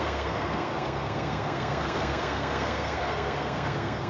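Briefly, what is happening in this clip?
JR Shikoku 2000 series diesel multiple unit pulling out of the station: its diesel engines run hard under load, the engine note changing in steps as it gathers speed, with wheels on rail as the cars pass.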